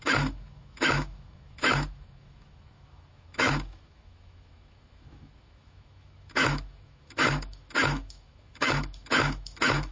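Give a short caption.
Airsoft gun firing single shots, each a sharp snap, about two dozen in all.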